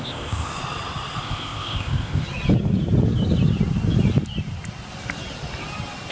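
Wind buffeting the microphone as a low, uneven rumble, with two handling knocks near the middle and a few faint high chirps. The 747 overhead is too high to be heard.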